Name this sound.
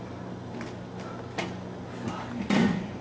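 knock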